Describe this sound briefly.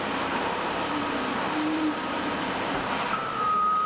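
Caterpillar 972M wheel loader's diesel engine running steadily as the machine works.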